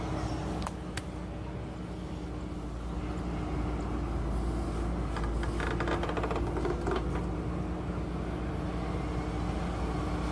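JCB 3DX backhoe loader's diesel engine running under load as the backhoe arm digs, with a sharp clank about half a second in. It gets louder about three seconds in, and there is a short run of clatters around the middle.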